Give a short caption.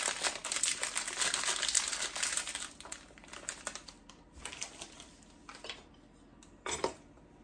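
Kitchen work at the stove.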